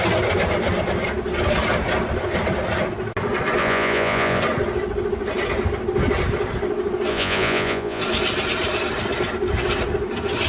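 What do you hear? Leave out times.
Wood lathe running with a steady motor hum while a hand-held turning chisel cuts a spinning bamboo workpiece, making a rapid, rough scraping chatter that swells and eases as the cut moves along.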